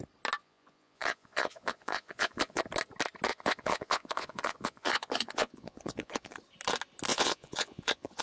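A thin, brittle yellow crust in a glass dish cracking and snapping as fingers break it up and peel the pieces away. A few sharp crackles come first, then a dense run of them from about a second in.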